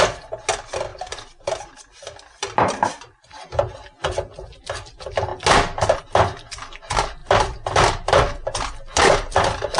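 Wire potato masher mashing boiled potatoes in a stainless steel bowl, its metal knocking against the bowl in a string of short, irregular thunks that come faster and louder from about halfway through.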